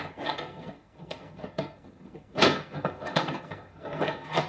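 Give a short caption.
Irregular knocks, clinks and rustles of a metal wire rack being handled and fitted onto a wire grid wall panel, with things being set down on a wooden desk.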